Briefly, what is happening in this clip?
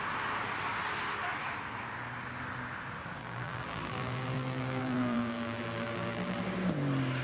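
Cars driving past on a race track one after another, with continuous engine and tyre noise. Several times an engine's pitch climbs steadily as the car accelerates out of a corner.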